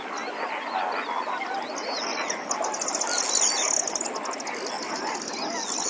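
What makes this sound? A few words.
birds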